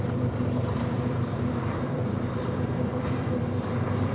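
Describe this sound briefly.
Diesel-electric locomotives hauling a loaded coal train.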